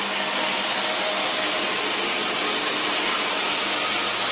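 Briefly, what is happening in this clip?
N-gauge model trains running on the layout.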